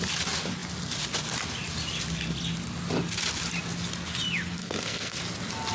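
Dry cement-sand lumps crushed and crumbled between rubber-gloved hands in a bucket: irregular gritty crunching and crackling, with one sharp snap about five seconds in.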